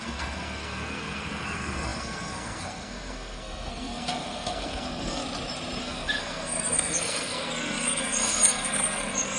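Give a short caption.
Diesel engine of a Mack front-loader garbage truck running as the truck pulls out and drives past. The engine grows louder as it nears.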